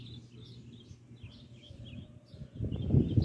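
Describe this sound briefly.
Birds chirping.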